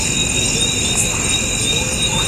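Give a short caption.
Crickets and other insects trilling steadily, several high-pitched trills layered at once, one of them pulsing.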